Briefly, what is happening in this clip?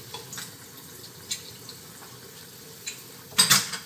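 A cooking utensil scraping and clanking against a pan as seafood and corn are stirred, over a light sizzle.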